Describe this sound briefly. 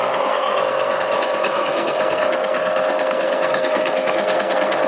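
Small working model engines running on a display table: a fast, even mechanical clatter of cranks and valve gear over a steady hum, continuous throughout.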